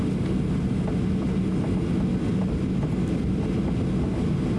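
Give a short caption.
Cabin noise of a Boeing 737-800 taxiing: its engines run at idle with a steady low hum and rumble, and a constant tone sits under it. The sound stays even throughout.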